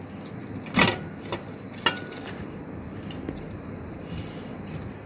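Handling noise on a stainless steel plate as thread is pulled off a fried stuffed bitter gourd: a knock about a second in, then a sharp click with a brief metallic ring about two seconds in, and faint ticks and rustling after.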